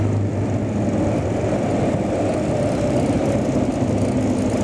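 Motorcycle engine running steadily while the bike rides along, a low even hum over a haze of road and wind noise.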